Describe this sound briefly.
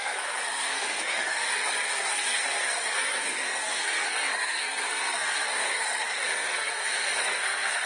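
Several Centy toy trains running together on plastic track: a steady whir of their small motors and the rattle of wheels, with faint whines drifting slowly in pitch.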